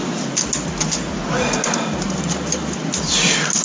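Scattered light clicks and taps of gloved fingers on a multi-layer steel head gasket and the bare block deck of an LS1 V8 as the gasket is worked loose, with a faint scrape near the end.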